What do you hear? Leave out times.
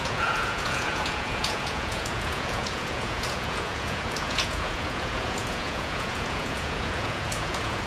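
Steady rain falling on a porch, with scattered louder drops ticking through the even hiss.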